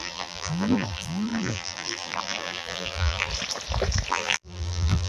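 Batter-coated fish deep-frying in hot oil in an iron kadhai: a steady sizzle full of dense crackling pops.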